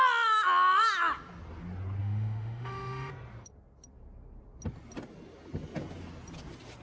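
A woman yelling in rage, long and loud, for about two seconds. Then city traffic with a car engine running, a short car-horn toot about two and a half seconds in, and a few faint clicks.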